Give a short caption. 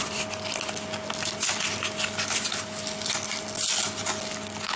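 Blister pack of 2025 coin-cell batteries being torn open by hand: irregular crinkling of the plastic bubble and tearing of the paper backing, over a faint steady hum.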